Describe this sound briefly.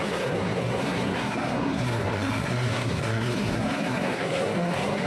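Several demolition derby cars' engines revving over one another, their pitch repeatedly rising and falling as the cars accelerate and back off on the dirt track.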